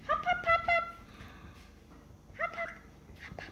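White-headed caique calling: a quick run of about four short, steady-pitched calls, then a shorter double call about two seconds later, with a few light clicks near the end.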